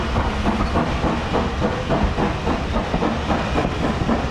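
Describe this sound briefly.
Steam-hauled railway carriage running along the line behind an Austerity 0-6-0 saddle tank: steady rumble with the clickety-clack of wheels over rail joints.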